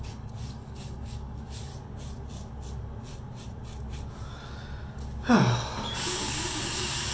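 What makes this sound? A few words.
safety razor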